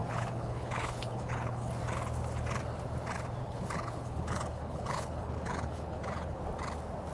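A horse cantering across a grass field: a regular rhythm of hoofbeats in time with its stride, over a steady low hum.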